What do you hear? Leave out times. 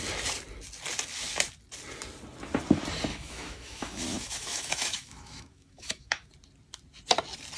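Plastic packaging and bubble wrap crinkling and rustling as it is handled.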